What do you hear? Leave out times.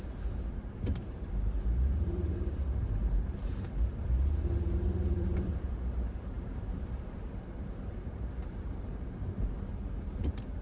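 Low rumble of a car driving, heard from inside the cabin: engine and road noise that swells and eases several times as the car moves through city traffic.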